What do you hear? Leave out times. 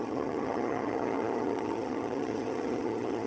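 Motorcycle engine running under way, heard from on board, its pitch slowly rising and falling with the throttle over a steady rush of road and wind noise.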